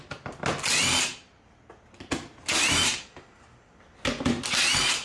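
DeWalt cordless impact driver backing out screws from a saw's plastic top cover, running in three short bursts of about half a second, its pitch rising each time, with small clicks between.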